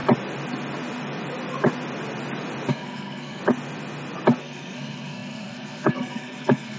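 Seven sharp, irregularly spaced clicks over a faint steady hum: the taps of the pen input as words are handwritten on screen.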